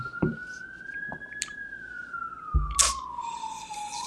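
Emergency vehicle siren wailing, its pitch rising slowly and then falling again over about four seconds. A short hum of voice at the start and a soft thump about three seconds in.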